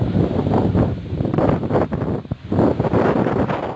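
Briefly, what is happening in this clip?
Storm wind gusting against the phone's microphone, a loud, low buffeting noise that swells and eases.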